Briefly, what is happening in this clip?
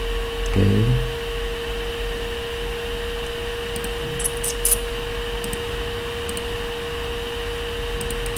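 A steady electrical hum at one pitch runs under the recording.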